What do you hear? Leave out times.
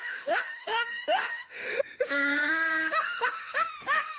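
A woman laughing hard.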